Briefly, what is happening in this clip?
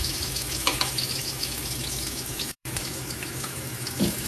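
Sliced ginger and garlic sizzling in a little oil in a steel wok, with a few short scrapes of a metal spatula.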